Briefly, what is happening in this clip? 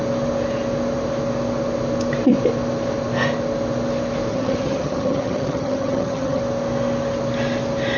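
Steady electrical hum with two constant tones.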